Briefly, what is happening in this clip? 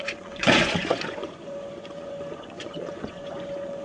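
Water sloshing and splashing in a boat's live well as a hand grabs for fish.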